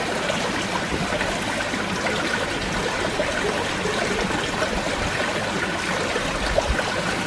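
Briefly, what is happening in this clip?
Water trickling steadily into a small pond, an even splashing hiss with a few faint knocks now and then.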